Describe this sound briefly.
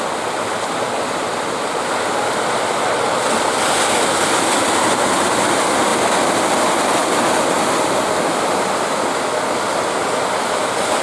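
Sea surf: a steady wash of breaking waves.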